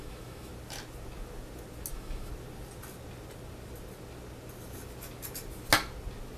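Light clicks and scratching of fingers handling a small circuit board while fitting and bending a thermistor's wire leads into it, with one sharp click a little over five and a half seconds in.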